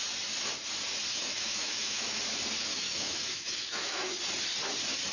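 Compressed air blowing from an air line in a loud, steady hiss, with a few brief breaks.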